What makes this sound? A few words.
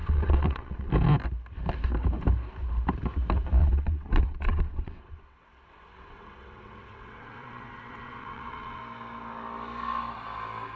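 motorcycle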